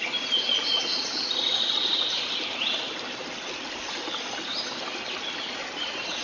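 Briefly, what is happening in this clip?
Birds singing and chirping in repeated bursts over a steady rush of running water.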